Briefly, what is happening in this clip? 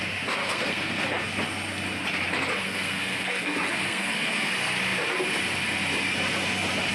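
A track relaying train's diesel engine running with a steady low hum.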